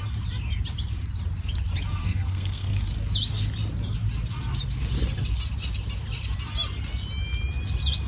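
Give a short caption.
Mixed aviary finches chirping: many short high calls and a few gliding notes, scattered irregularly, over a steady low rumble.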